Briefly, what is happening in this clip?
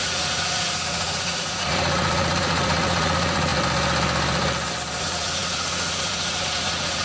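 Table-mounted circular saw driven by a single-cylinder stationary diesel engine, ripping a wooden plank.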